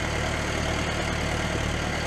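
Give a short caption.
Engine and exhaust of a vehicle towing a trailer of soil, running steadily at low speed.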